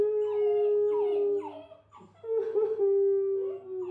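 A puppy howling in two long, level howls of about a second and a half each, with a man's falling, mock-crying wails over and between them.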